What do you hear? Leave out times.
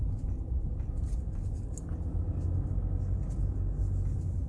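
Low steady rumble of engine and tyre noise heard inside a car moving slowly.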